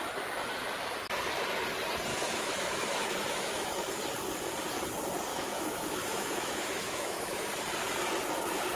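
Handheld butane torch on a gas canister hissing steadily as its flame scorches the wooden bench slats, with a brief drop in level just under one and a half seconds in.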